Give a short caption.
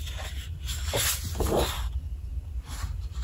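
Sheets of patterned designer series paper rustling and sliding against each other as they are lifted, turned over and laid down by hand. Several soft swishes come and go over a low steady hum.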